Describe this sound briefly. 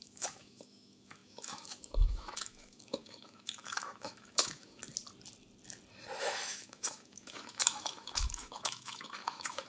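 Close-miked chewing and crunching of crispy grilled chicken, with many sharp crackles.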